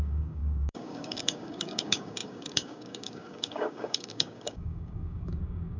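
Irregular metallic clicks and clinks of a hand tool working a motorcycle's rear-axle chain-adjuster bolt, a few a second, from about half a second in until near the end, with a low room hum before and after.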